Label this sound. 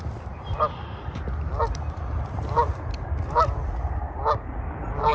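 goose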